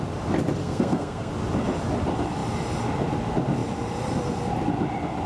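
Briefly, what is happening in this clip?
Electric local train running along the line, heard from on board: a steady rumble of wheels on rail with scattered clicks over the track.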